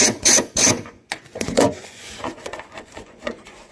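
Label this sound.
ratchet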